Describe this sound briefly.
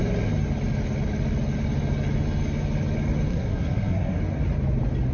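Truck engine under way on the road.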